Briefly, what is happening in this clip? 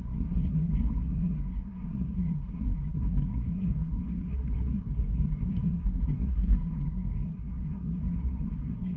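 Steady low rumble of wind buffeting and road vibration on a handlebar-mounted camera while riding, most likely a bicycle, along rough asphalt.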